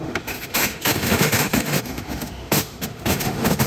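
Hard plastic stools and round plastic tabletops being handled and set down, making a rapid, irregular clatter of sharp knocks.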